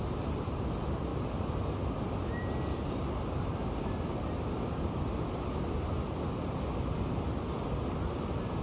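Steady roar of Niagara Falls, with water pouring over the brink and the rapids running above it: an even, unbroken rushing noise.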